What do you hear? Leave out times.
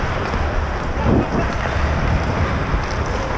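Ice hockey skates gliding and cutting on the ice, heard from a helmet-mounted camera with wind rushing over its microphone.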